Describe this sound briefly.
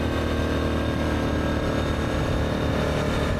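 ATV engine running steadily at cruising speed on a gravel road.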